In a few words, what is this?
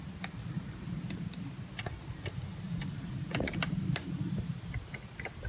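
cricket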